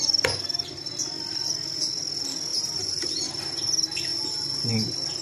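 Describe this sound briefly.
Farmed crickets in a rearing box chirping in a steady, high, pulsing trill.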